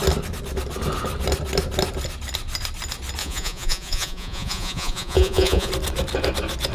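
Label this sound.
sandpaper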